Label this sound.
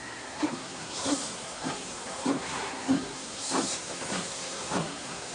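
steam locomotive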